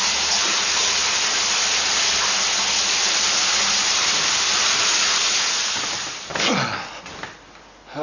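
A shower spraying steadily behind the curtain, cutting off about six and a half seconds in with a falling swish. Near the end a man's voice gives a short sigh falling in pitch.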